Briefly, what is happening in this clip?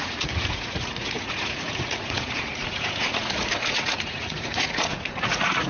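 Fishing line being wound by hand around a plastic bottle.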